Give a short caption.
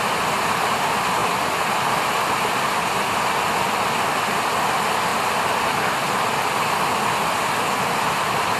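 Steady rush of a fast-flowing mountain river, an even noise without breaks or changes.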